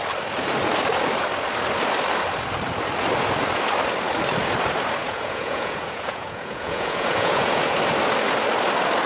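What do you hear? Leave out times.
Waves washing against the shore, a steady rush that swells and fades.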